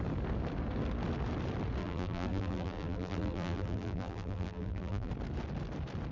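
Heavy wind buffeting on the rider's microphone at speed, with the KTM RC390's single-cylinder engine running beneath it.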